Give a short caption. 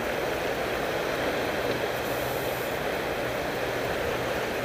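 Steady outdoor rushing noise at a harbour's edge, wind and water together.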